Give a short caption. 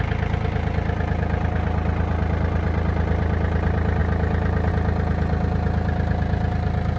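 Yanmar F195 compact tractor's diesel engine idling steadily.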